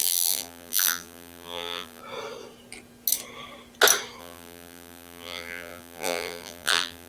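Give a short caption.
Ratchet wrench clicking as it tightens a hose clamp on a coolant hose.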